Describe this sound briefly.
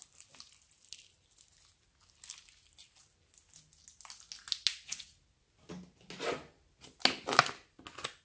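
Hands squeezing, folding and pulling bead-filled slime: crackly squishes and crunches that come in irregular clusters.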